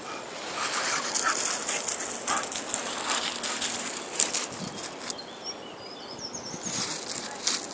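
Dogs' paws scuffling and crunching on loose gravel as they mill about and play: an uneven run of crackling crunches, loudest near the end. A few faint high chirps come about six and a half seconds in.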